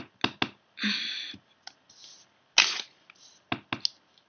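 A clear acrylic stamp block tapped on an ink pad and pressed onto cardstock: a series of sharp plastic clicks and taps, with one louder knock a little past halfway and a brief hiss about a second in.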